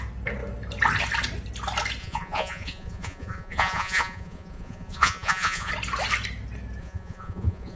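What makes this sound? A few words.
water splashing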